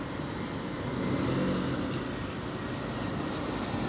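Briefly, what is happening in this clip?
1997 Honda Civic's four-cylinder engine running as the car is test-driven after a brake pad change, its sound swelling and easing a few times.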